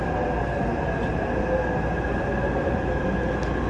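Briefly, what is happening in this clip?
Taipei MRT metro train running, heard from inside the car.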